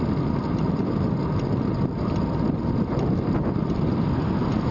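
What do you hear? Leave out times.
Steady low rush of wind and road rumble on a handlebar-mounted GoPro Hero 2 while the bicycle rides along a paved road.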